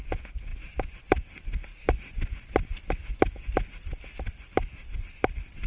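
A runner's footsteps on a dirt forest trail, heard from a body-worn camera: a sharp knock with each stride, about three a second, in a steady running rhythm. A low rumble of wind on the microphone runs underneath.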